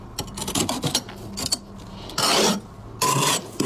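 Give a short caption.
A metal scraper blade rasping over thick frost built up on the walls of a chest freezer.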